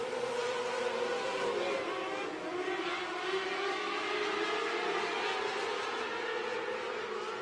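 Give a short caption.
Engines of a pack of 600cc micro sprint cars racing together, heard faintly as one steady drone made of several overlapping pitches that rise and fall.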